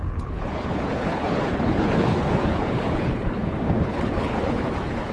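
Surf washing and breaking against the jetty's rocks, with wind buffeting the microphone.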